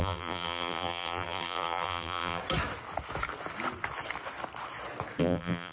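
Close handling noise of a black fabric item with straps: soft rustling and scattered small clicks, with one sharp click about two and a half seconds in. A voice comes in near the end.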